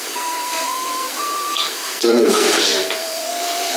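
A few faint, long whistle-like notes, each about a second, stepping from one pitch to the next. About two seconds in, a short burst of voice breaks in.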